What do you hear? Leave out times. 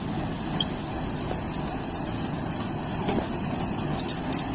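Heavy diesel engine idling steadily, with a few light clicks.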